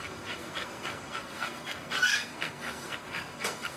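American bully dog panting rapidly in short, quick breaths, with one louder, sharper sound about two seconds in.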